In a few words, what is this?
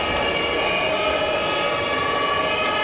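siren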